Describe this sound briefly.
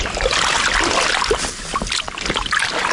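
Water splashing and sloshing in irregular bursts around a landing net held in a creek, with a large brown trout moving in the net.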